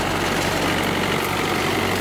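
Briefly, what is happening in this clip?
Yenisei combine harvester's diesel engine running as the machine drives past close by on a muddy track, a steady heavy drone.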